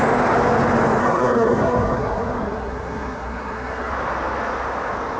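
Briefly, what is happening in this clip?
Road vehicles passing.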